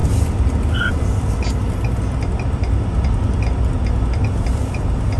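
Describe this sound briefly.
Steady low road and engine rumble heard inside the cabin of a vehicle driving at highway speed.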